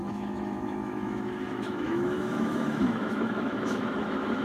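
Keurig single-serve coffee maker starting a brew: its water pump switches on and runs with a steady hum and the rush of water. The pump's pitch wavers briefly about two and three seconds in.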